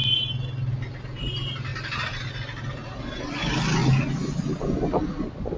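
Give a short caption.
Motorcycle ride through city traffic: the bike's engine hums steadily under road and traffic noise.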